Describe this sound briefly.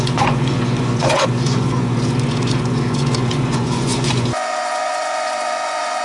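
Plastic wrapping crinkling and crackling as imitation crab sticks are unwrapped.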